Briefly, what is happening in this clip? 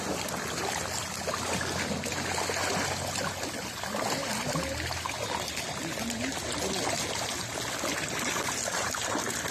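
Continuous patter and trickle of water with many small splashes, as fish crowded in a seine net pulled into the shallows thrash at the pond's surface around a wading man.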